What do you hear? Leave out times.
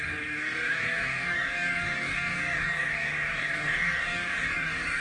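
Snowmobile engine running while the sled rides along a trail.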